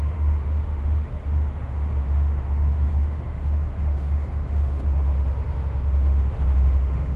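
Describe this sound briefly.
Heavy diesel earthmoving machinery running: a deep, steady engine rumble with a faint high whine over it.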